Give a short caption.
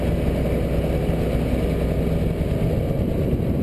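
Prodrive surface-drive outboard motor running steadily, pushing the boat along at cruising speed.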